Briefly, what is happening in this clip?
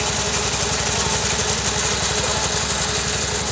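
Small engine of a motorized rice reaper-binder running steadily at an even speed.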